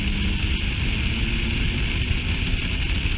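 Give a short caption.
Sports car engine heard from inside the car on a race circuit, rising in pitch again and again as it accelerates through the gears, with easier stretches between pulls. A heavy rumble of wind buffeting the unshielded camera microphone runs under it.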